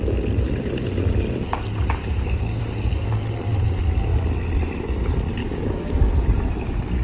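Water running from a hose nozzle into an inflatable paddling pool, a steady splashing wash over a low rumble, with a few faint ticks about one and a half seconds in.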